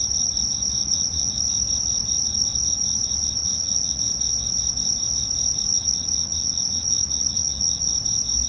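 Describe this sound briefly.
Autumn insects singing in a continuous chorus.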